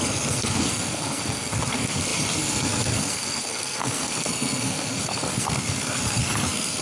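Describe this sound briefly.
Mountain bike riding fast down a dry dirt trail: tyres rolling and crunching over dirt and loose stones, with the bike's chain and parts rattling and clicking over the bumps.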